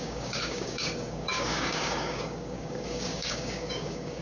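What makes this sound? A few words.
fork on plate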